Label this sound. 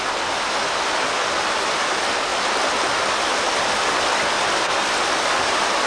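river rapids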